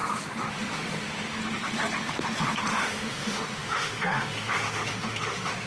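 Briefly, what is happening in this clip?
Dogs whimpering and panting.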